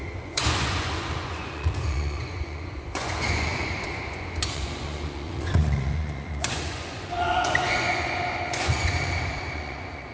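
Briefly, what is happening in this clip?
Badminton rally in an echoing hall.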